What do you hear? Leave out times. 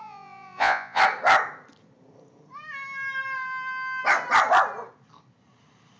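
A cat yowling over and over, long wailing calls that rise and fall in pitch, broken by short harsh hisses: the defensive threat sounds of a frightened cat squaring up to a stuffed tiger toy.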